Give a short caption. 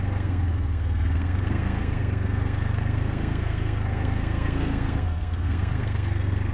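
Side-by-side utility vehicle's engine running steadily as it creeps over rough ground, with the metal calf catcher mounted on its side rattling.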